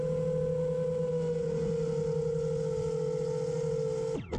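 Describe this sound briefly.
The motors and propellers of a 7-inch FPV quadcopter, an iFlight Chimera 7 Pro, give a steady high whine heard from its onboard camera.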